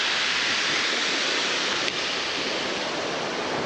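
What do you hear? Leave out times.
Small waves breaking and washing up a pebble shore.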